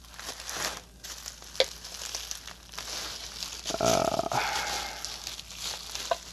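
Bubble wrap crinkling and rustling as hands turn it over and feel for the opening, with a few sharp clicks and a louder stretch of rustling about three and a half seconds in.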